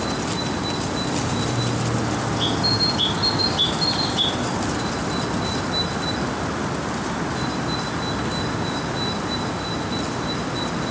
Salèrnes, France - Quarry bird, Carrière Trichard
Ambience recorded in a seldom used quarry. Wind rustling some leaves and a persistent bird loop.
Recorded on a Zoom H4n internal mics.